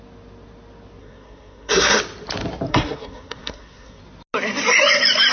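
A pop-up toaster springs up with one sudden, loud metallic clank about one and a half seconds in, startling the cat, followed by a few lighter knocks. From about four and a half seconds in, a loud, busy run of high, quickly changing pitched sounds.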